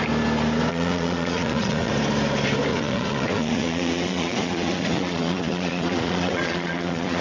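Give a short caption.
Caterpillar D6R XL bulldozer at work: its diesel engine runs steadily under load.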